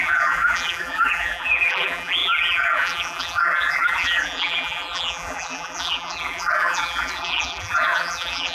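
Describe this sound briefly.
Small birds chirping and twittering continuously, many short overlapping calls, over a faint steady background hum.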